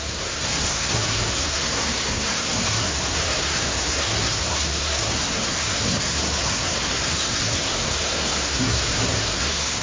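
Steady hiss like rain, with a low uneven rumbling underneath.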